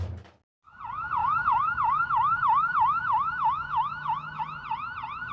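After about a second of silence, an emergency-vehicle siren starts in fast yelp mode: quick rising-and-falling wails, about four a second, faint and growing a little fainter toward the end.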